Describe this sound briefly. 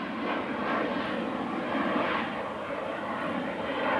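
A twin-engine business jet's rear-mounted turbofans at takeoff power, the roar fading as it climbs away.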